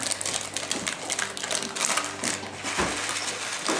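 Plastic bag of alphabet pasta crinkling and rustling as it is handled and opened, in a dense, irregular run of crisp crackles.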